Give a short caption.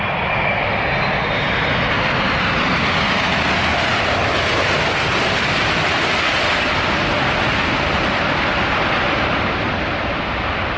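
Boeing 777 freighter's twin jet engines during the landing rollout.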